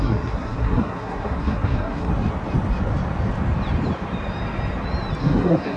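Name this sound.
outdoor ambience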